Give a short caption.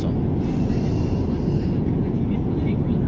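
A steady low rumbling noise runs throughout at an even level.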